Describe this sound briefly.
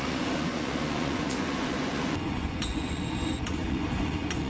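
Aeon Mira 7 CO2 laser cutter running a cut: a steady machine hum with light ticks.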